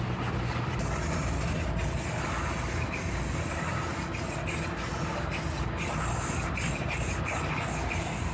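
Aerosol spray can spraying in several short bursts, with a few light clicks between.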